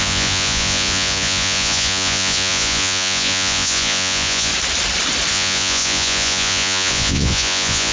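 Steady rain falling, an even hiss with scattered ticks of single drops striking nearby. Near the end come a couple of short low thumps, the loudest sounds in the stretch.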